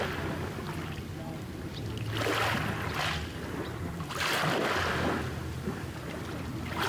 Soundscapes > Nature
Corfu - Boukari Beach - Waves Lapping Pebbles
Field-recording made in Corfu on an iPhone SE in the summer of 2025.
pebbles, water, beach, ocean, lapping, waves, fieldrecording, shore, sea, corfu